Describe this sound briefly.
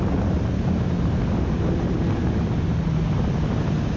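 Kawasaki Z800's inline-four engine breathing through a Two Brothers aftermarket exhaust, heard from the rider's seat at speed under heavy wind rush. The engine note holds and dips for most of the stretch.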